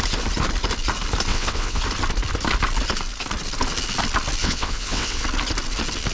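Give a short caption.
Privateer 161 enduro mountain bike riding hard down a wet, rough trail: a constant dense clatter of chain slap, suspension and frame knocks, and tyres over roots and stones, over a steady low rumble.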